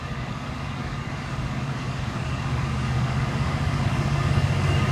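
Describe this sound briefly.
Class 66 diesel-electric freight locomotive's two-stroke V12 engine approaching with a freight train, its low engine drone and a few steady tones growing steadily louder as it nears.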